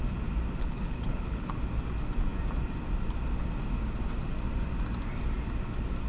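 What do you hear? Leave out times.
Computer keyboard typing in irregular runs of keystrokes.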